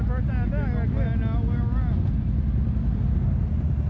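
Close ATV engine running with a steady low rumble. A voice calls out over it during the first two seconds.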